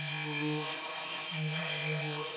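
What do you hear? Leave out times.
Cordless 6-inch dual-action sander with a 2000-grit disc dry-sanding a plexiglass window.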